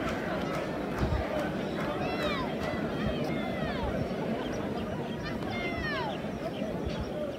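Distant chatter of players' and spectators' voices across an open football ground, with several quick downward-sweeping bird calls about two and a half, three and a half and five and a half seconds in.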